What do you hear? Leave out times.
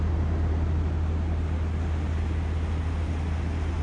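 Harbour ferry's engine running with a steady low hum, under the rush of the propeller wash churning the wake at the stern.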